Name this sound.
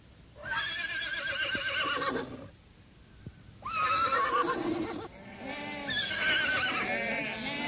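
dog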